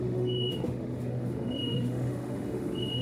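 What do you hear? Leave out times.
Sydney suburban electric train running noise heard from inside the carriage, a steady low rumble with a few clicks and knocks, as it comes into a station.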